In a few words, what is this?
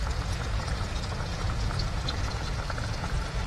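pouring water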